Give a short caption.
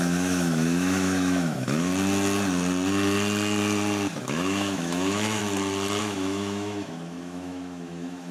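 Weber-turbocharged Polaris RZR4 side-by-side climbing a steep dirt hill under load.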